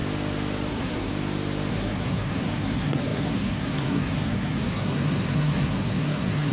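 Steady hiss and low electrical hum from a blank stretch of old videotape, with a sharp click at the start and another about three seconds in.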